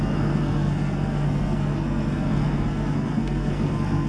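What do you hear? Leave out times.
Backhoe loader's diesel engine running steadily, heard from inside the cab as it drives, its pitch shifting a little a few times.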